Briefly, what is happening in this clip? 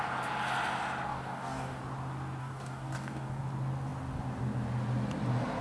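A motor vehicle running.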